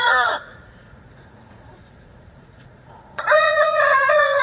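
Rooster crowing: the end of one crow fades out about half a second in, then a long crow starts about three and a half seconds in and is still going at the end.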